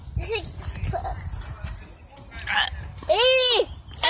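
A girl's voice without clear words: a short vocal sound about half a second in, then a louder drawn-out exclamation near the end that rises and falls in pitch. A low rumble runs underneath.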